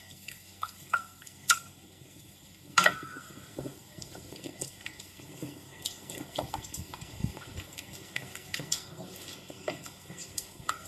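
Wooden spoon stirring a thin béchamel sauce in a stainless steel pot as milk is worked into the butter-and-flour roux: soft wet sloshing and scraping, with light knocks of the spoon against the pot. One knock a little over two and a half seconds in is sharper and rings briefly.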